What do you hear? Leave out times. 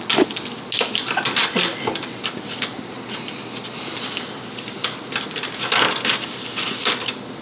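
Scattered light taps and rustles of paper sheets being handled and slid across a table.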